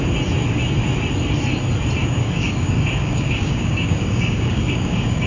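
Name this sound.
insects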